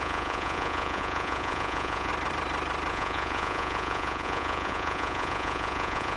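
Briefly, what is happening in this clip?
Tractor engine running steadily with a fast, even chug.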